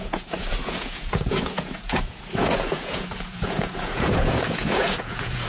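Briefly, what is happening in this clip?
A climber's hands and rubber climbing shoes scuffing and scraping on an overhanging rock roof while bouldering.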